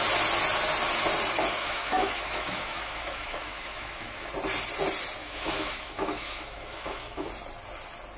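Sugar syrup hitting semolina roasted in ghee in a hot kadhai, sizzling loudly at first and dying away over several seconds: the stage of suji halwa where the syrup goes in. A spatula knocks and stirs against the pan, most often in the second half.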